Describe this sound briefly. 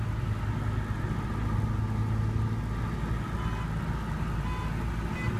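Car engine and road noise heard from inside the cabin at highway speed. Early on the engine note dips briefly and recovers.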